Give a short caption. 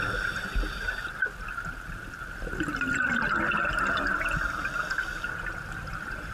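Underwater audio of scuba divers breathing on regulators.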